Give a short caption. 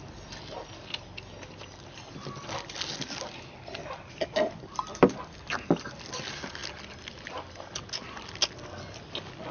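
People eating at a table: scattered clicks and knocks of hands, plates and utensils, with some liquid handling.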